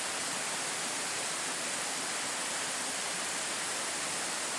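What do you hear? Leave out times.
Mountain brook splashing over small rocky cascades near the Krems karst spring, a steady rush of falling and running water.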